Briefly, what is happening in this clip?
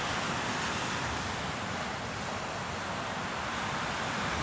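Surf breaking and washing up a sandy beach: a steady rushing that swells and eases slowly, with wind buffeting the microphone.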